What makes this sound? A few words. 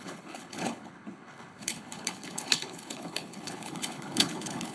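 toy car wheels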